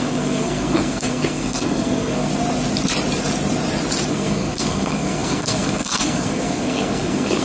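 Close-miked chewing of raw cucumber and biriyani, faint, with scattered sharp crunches and mouth clicks, the loudest cluster about five and a half seconds in, over a faint steady hum.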